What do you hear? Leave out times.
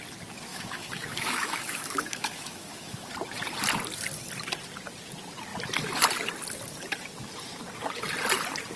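Wooden canoe paddle dipping and pulling through calm water.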